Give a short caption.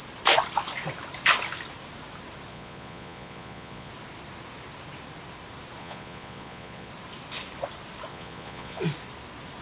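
Steady, high-pitched insect chorus.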